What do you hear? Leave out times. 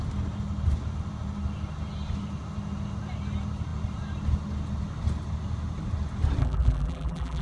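Diesel engine of a 2006 IC CE300 school bus, a Navistar DT466E, running steadily under way, heard from inside the driver's cab as a low drone. Occasional knocks and rattles from the bus body come through over it.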